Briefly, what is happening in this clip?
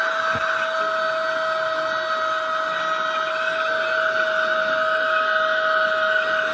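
Baseus A2 handheld mini car vacuum cleaner running while vacuuming a carpeted car foot mat. It gives a steady high-pitched motor whine over a rush of air.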